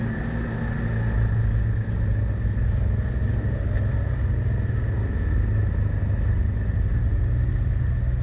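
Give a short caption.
Side-by-side UTV engine running steadily as it crawls along a rough trail, heard from on board, with a steady high whine over the engine drone.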